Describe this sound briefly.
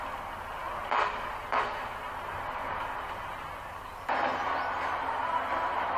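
Airstrike explosions hitting a building.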